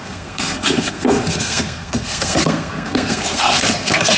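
Cardboard shoebox being handled and turned over: the box scrapes and rubs, with a series of sharp knocks and taps starting about half a second in, the loudest soon after.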